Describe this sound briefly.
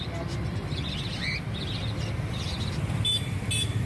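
Caged pet birds chirping with short high calls.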